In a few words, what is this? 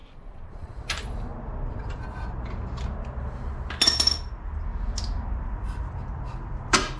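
metal clinks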